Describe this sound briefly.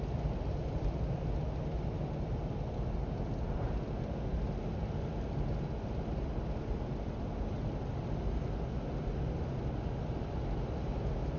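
Cab interior sound of a 1988 Toyota Land Cruiser HJ61 on the move: the 12H-T 4.0-litre straight-six turbo diesel runs with a steady drone under road noise.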